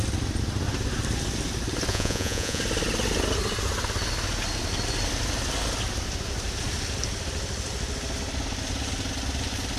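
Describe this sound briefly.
Street traffic: motorcycle and other vehicle engines running close by over a steady low rumble.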